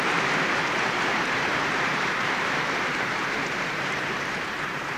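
Audience applauding, the applause slowly dying down.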